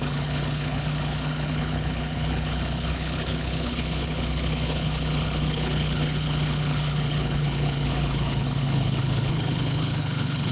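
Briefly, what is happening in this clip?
Motorcycle engine of a Philippine tricycle (motorcycle with sidecar) running steadily while riding along, its pitch drifting slightly up and down.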